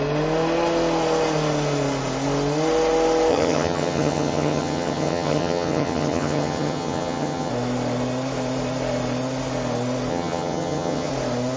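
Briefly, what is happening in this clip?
Angle grinder with a cutting wheel running.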